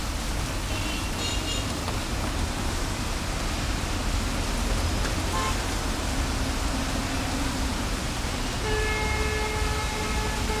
Meilan, Haikou, Hainan, China - Rainy bus stop at Haikou City Hospital
Rainy bus stop at Haikou City Hospital on Haidian island. The traffic changes with the rain, more people taking busses and many moped riders having already rushed to get home before the skies opened.
Recorded on Sony PCM-M10 with built-in microphones.